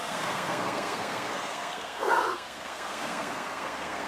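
Steady rushing noise of lake surf and wind, with a brief muffled sound about two seconds in.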